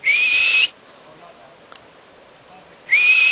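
Hoary marmot giving two loud alarm whistles about three seconds apart, each about half a second long, rising slightly in pitch and somewhat raspy.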